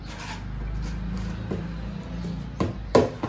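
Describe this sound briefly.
Kitchen handling noises.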